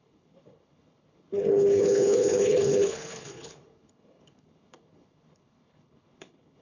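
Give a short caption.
Electric sewing machine stitching in four short runs with pauses between.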